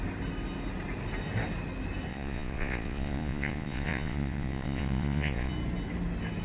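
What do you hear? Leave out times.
Forklift engine running steadily while it moves a large steel plate on its forks.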